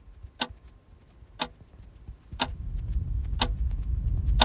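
Wall clock ticking, one sharp tick each second, five in all. A low steady rumble comes in about halfway through.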